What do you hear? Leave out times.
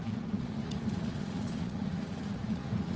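Steady low background hum, with a few faint light ticks.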